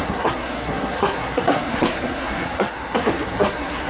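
Train wheels clicking over rail joints, heard from aboard the moving train: a steady rumble with irregular clicks, some in quick pairs.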